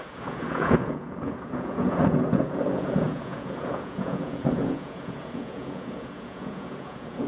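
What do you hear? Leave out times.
Thunder over heavy rain.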